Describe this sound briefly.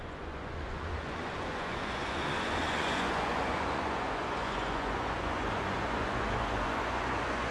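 Street traffic: a steady wash of car engines and tyres with a low rumble underneath.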